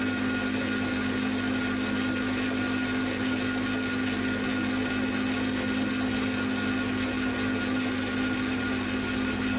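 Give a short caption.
Spiral dough mixer's electric motor and spiral hook running steadily while kneading dough, a constant hum with a steady low tone.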